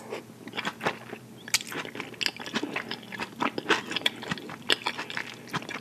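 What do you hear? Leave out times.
Close-miked chewing of fresh mozzarella and tomato slices dressed with balsamic, many small wet mouth clicks.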